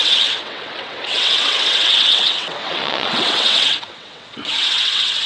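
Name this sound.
fishing reel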